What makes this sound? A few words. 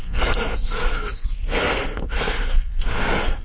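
breathing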